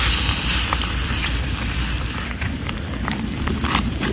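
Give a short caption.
Steak sizzling in a small steel pan over a wood campfire.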